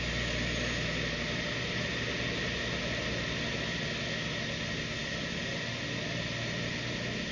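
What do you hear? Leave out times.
Twin Wright R-2600 radial engines of a B-25 Mitchell bomber heard from inside the fuselage, running with propellers turning while the aircraft rolls along the runway.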